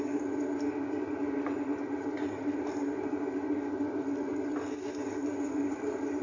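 Chopped onion and garlic sautéing in oil in an aluminium pot while a wooden spoon stirs and scrapes them, over a steady rushing kitchen noise; a few light knocks of the spoon on the pot.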